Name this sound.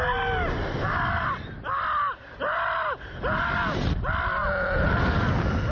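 screaming people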